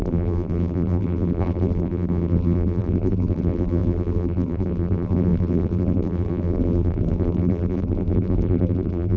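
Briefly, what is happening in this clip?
Inside the passenger cabin of an E657 series electric express train running at speed: a steady low rumble of wheels and running gear on the rails, with a faint high steady tone above it.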